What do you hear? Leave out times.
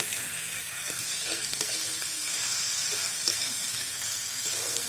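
Chopped onion sizzling in hot mustard oil in a metal karahi, stirred with a metal spatula that clicks and scrapes against the pan.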